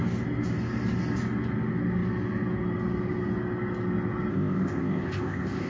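Steady mechanical hum of a running motor or pump, holding one even pitch, with a few faint clicks.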